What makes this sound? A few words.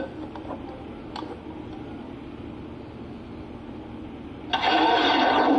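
television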